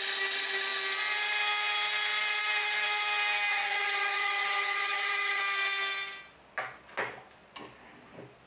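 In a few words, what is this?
rotary tool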